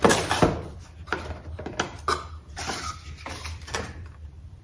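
Small cardboard perfume boxes and their packaging being handled and opened: a string of irregular rustles, taps and light knocks.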